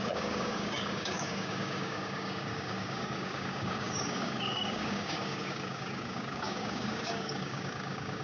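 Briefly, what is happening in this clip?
John Deere tractor's diesel engine running steadily as it pulls a single-disc plough through soil.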